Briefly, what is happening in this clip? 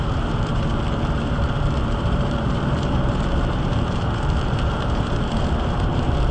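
Steady road noise inside a car on a wet highway: a low rumble of engine and tyres, with the hiss of rain and spray on the wet road and windshield.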